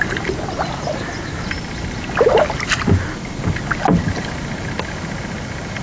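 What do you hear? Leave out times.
Kayak on the water: scattered small splashes and knocks from paddling.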